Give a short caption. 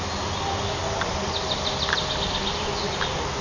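Outdoor summer ambience: a steady low rumble and a steady hum.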